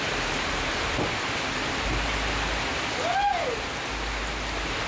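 Steady, even rain falling. About three seconds in, one short call rises and falls in pitch, and a faint sharp tap comes a little after one second.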